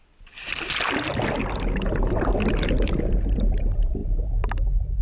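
A plunge into water recorded on an action camera: a sudden rush of splashing about half a second in fades into the muffled low rumble and bubbling of the camera under water, with scattered small clicks.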